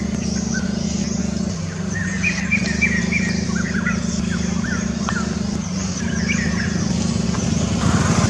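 Birds chirping in short repeated calls over a steady low hum, with a brief louder low rumble near the end.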